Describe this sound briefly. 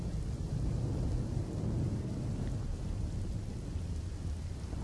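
A steady low rumble under a soft hiss, with no separate knocks or strikes.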